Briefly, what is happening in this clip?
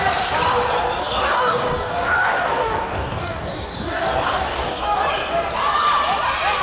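Spectators talking and shouting in a gymnasium while a basketball bounces on the hardwood court, all echoing in the large hall.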